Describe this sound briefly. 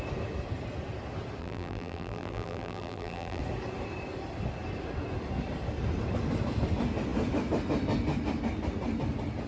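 BNSF intermodal freight train of trailer-carrying cars rolling steadily past, its wheels rumbling and clacking over the rail joints, with faint squealing tones from the wheels on the rail.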